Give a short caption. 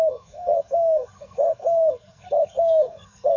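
Spotted dove cooing.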